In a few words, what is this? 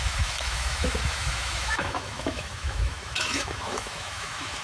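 frying meat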